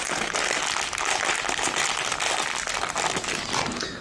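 Thin clear plastic bag crinkling and crackling as hands open it and pull out the plastic guide combs, a steady run of small crackles throughout.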